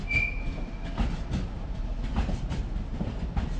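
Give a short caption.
A train rolling past over rail joints and points.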